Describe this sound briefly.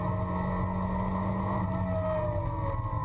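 1973 Toyota Celica race car's engine heard from inside the cabin.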